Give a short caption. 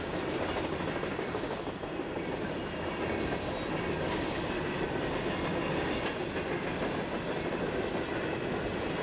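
Empty steel coal hopper cars of a long freight train rolling past, their wheels clattering over the rail joints in a steady, regularly repeating rhythm.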